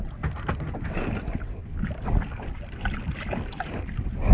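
Water slapping and lapping against a small wooden outrigger boat, with wind rumbling on the microphone and scattered small knocks. A loud low thump about four and a half seconds in.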